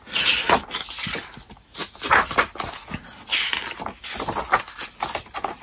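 Paper pages of a book being turned and handled: a string of short rustles and light taps, the loudest about two seconds in.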